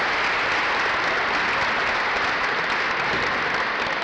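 Audience applause, a loud, dense clapping from a large crowd that begins to thin out near the end.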